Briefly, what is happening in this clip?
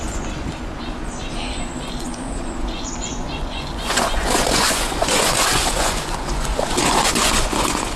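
Footsteps crunching on gravel.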